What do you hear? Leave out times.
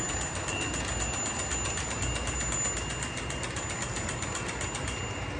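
HO-scale model freight train running on sectional track, led by a Tyco/Mantua Union Pacific GP-20 diesel.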